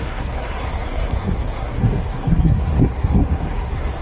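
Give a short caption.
Diesel engine of a MAN TGX 26.460 truck (12.4-litre straight-six) idling steadily.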